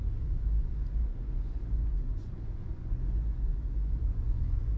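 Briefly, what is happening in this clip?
In-cabin rumble of a Subaru Forester e-BOXER hybrid crawling along a rutted dirt track: a steady low rumble of tyres and suspension on the rough surface.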